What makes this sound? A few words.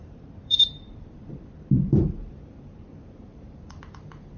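turbine starter motor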